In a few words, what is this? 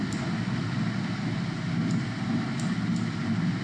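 background noise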